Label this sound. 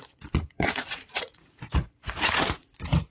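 card packs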